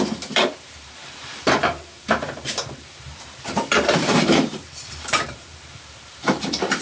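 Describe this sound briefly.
Kitchenware being handled: a string of separate knocks and clinks of pots, dishes and utensils.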